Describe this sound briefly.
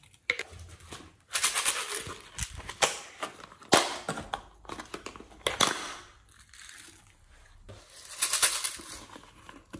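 Glitter and sequins being shaken out of small plastic toy containers onto slime in a glass dish: irregular rattling, pattering pours, with sharp clicks and knocks of the plastic containers being opened and handled.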